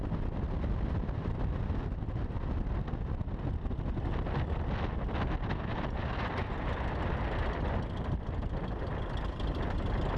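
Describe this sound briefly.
Heavy wind rush buffeting a microphone on the roof of a car driving fast.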